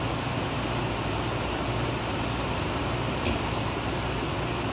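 Steady rushing air with a low hum from gym fans running, and one sharp click about three seconds in.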